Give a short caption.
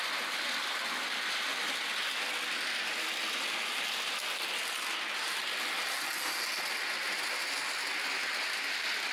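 Model 'Chattanooga' steam locomotive running around the track pulling passenger cars: a steady whirring rattle of its small motor, gears and wheels on the rails.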